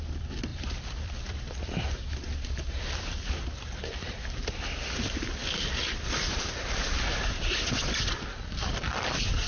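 Rustling of squash leaves and vines, with handling and cutting noises as a large squash is cut off its vine; the rustling grows louder near the end as the fruit is pulled free.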